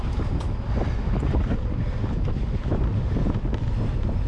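Wind rushing over the microphone of a camera riding on a moving mountain bike, with scattered clicks and rattles from the bike and its tyres on a dirt singletrack.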